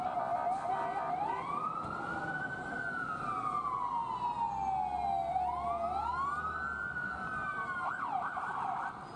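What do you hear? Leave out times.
Russian police car sirens sounding over city traffic. First comes a fast yelp.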